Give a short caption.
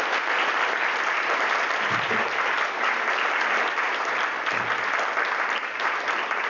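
Audience applauding.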